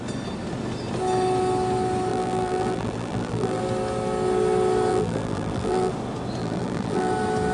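Miniature ride-on train's horn sounding four blasts, three of them long and held steady and one short, with one blast sliding up in pitch as it starts. Beneath them runs the rumble of the train moving on the track.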